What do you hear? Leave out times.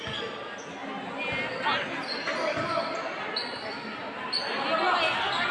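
A basketball bouncing on a court during live play, a series of separate dribbles, over the chatter and shouts of a crowd in a large covered hall.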